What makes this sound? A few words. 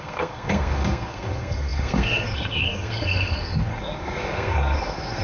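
cat flap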